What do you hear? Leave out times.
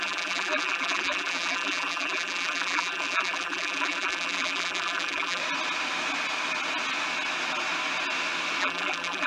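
Electric food processor motor running steadily with a high whine, chopping cooked chicken.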